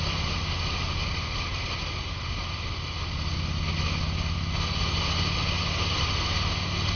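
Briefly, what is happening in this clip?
2005 Harley-Davidson Road King's Twin Cam 88 V-twin engine and exhaust running under way at freeway speed, its low note growing and easing a few times, with steady wind rushing over the microphone.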